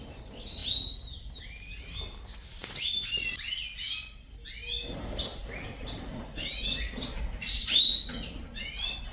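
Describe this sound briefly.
Many caged canaries and other finches chirping and calling at once in a breeding room: a dense, unbroken chatter of short high chirps.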